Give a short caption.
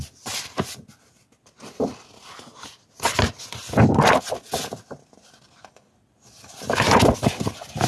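Clear plastic packaging sleeves and sheets of printed background paper being handled, opened and shuffled.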